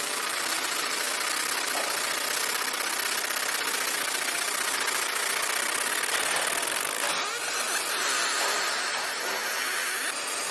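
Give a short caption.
Fiber laser marker burning a pattern into an MDF bowl: a steady, even hiss as the beam scorches the wood.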